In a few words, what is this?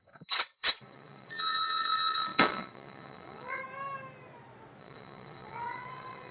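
telephone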